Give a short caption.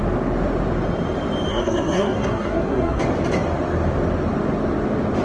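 Steady running noise of large engine lathes turning metal.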